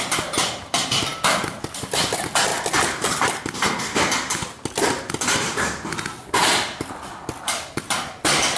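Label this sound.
paintball marker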